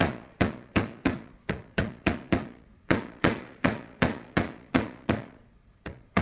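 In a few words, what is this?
pounding ginger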